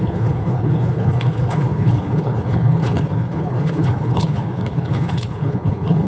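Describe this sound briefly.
Inside the cabin of a Citroën C6 with a 2.7-litre V6 diesel under acceleration.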